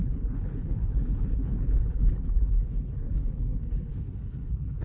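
Low, steady road and tyre rumble of a Tesla rolling slowly down a city street. A faint falling whine comes in about three seconds in as the car slows.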